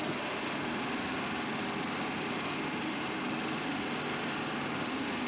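Pneumatic rivet gun hammering steadily and rapidly from below, driving and locking a rivet into the steel hull plating of a riveted Liberty ship.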